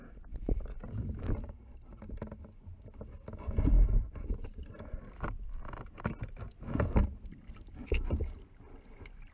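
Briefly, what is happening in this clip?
Underwater ambience heard through a camera's waterproof housing: irregular low surges of water moving past, with scattered sharp clicks.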